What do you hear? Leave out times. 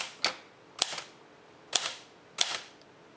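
Manual typewriter typing: the typebars strike the paper as sharp, separate clacks in an irregular rhythm, some in quick runs and some with pauses between.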